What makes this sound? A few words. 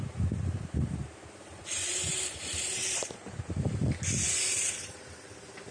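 servo motor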